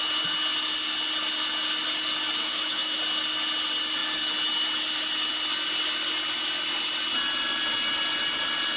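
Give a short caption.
Metal lathe running with its chuck spinning while a tool cuts an aluminum spacer.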